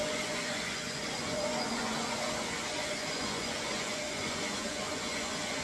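Shark upright vacuum cleaner running on carpet as it is pushed back and forth: a steady rushing noise with a faint hum that comes and goes.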